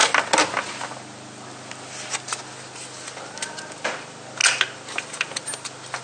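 Metallic clicks and knocks of hand-tool work on a Toyota VVT-i engine's timing chain tensioner as it is worked loose. The sharp knocks come right at the start, about half a second in and about four and a half seconds in, with lighter ticks between them, over a faint steady hum.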